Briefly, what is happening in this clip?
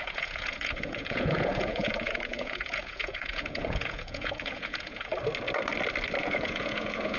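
Underwater recording: a constant crackling hiss with scattered clicks and a few sharp knocks.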